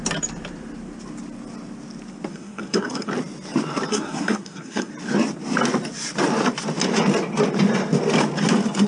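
A heavy round steel stand base being pushed and worked into a car packed with scrap: irregular knocks, clunks and scraping as it bumps and rubs against the load. The knocks begin about two and a half seconds in and come more often toward the end.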